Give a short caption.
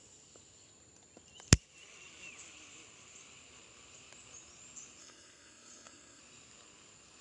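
Pond-side ambience.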